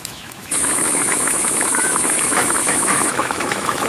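Large karahi of fish and cauliflower-potato curry at a full boil: a dense, steady crackle of bursting bubbles with a hiss over it. It starts suddenly about a second in, after a quieter stretch with faint clicks. The curry is fully cooked and ready to come off the heat.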